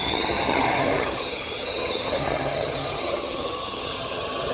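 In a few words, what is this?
quadcopter drone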